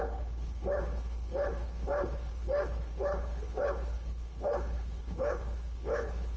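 A dog barking faintly and steadily, about three barks every two seconds.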